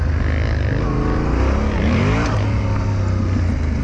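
Motorcycle engine running while being ridden, its revs rising and falling.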